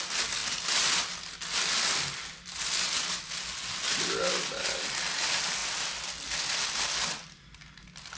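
Packaging wrap crinkling and rustling in uneven bursts as it is pulled off a new cast crankshaft, stopping about seven seconds in.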